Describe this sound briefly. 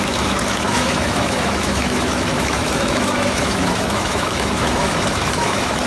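Water pouring steadily in a thin sheet from the spout of a decorative artificial-rock fountain and splashing into its pool.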